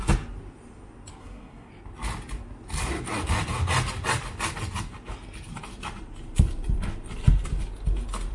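Kitchen knife sawing through crispy grilled toast on a wooden cutting board: scratchy rasping strokes of the blade through the crust, with a few sharp knocks in the second half.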